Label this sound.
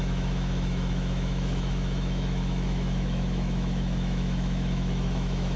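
truck engine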